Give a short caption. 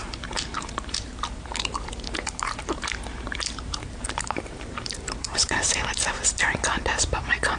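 Close-miked chewing of sour gummy worm candy.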